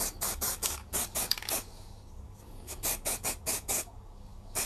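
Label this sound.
spray can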